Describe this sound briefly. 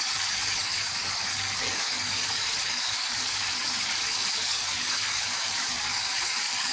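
Machinery on a bottling line running steadily: a loud, even hiss over a low hum from the conveyor and the round-bottle labelling machine.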